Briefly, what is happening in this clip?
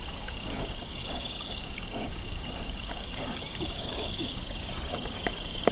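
Night-time woodland ambience sped up fourfold: insects chirring in regular repeating pulses, with a few short, louder noises from wild boar and their piglets foraging close to the trail camera.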